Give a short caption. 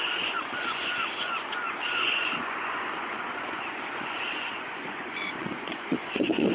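Wind buffeting the microphone as a steady rushing noise.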